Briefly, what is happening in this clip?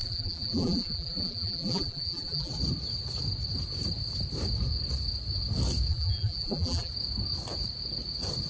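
Crickets trilling in one steady, unbroken high note, over a low, uneven rumble with a few soft knocks.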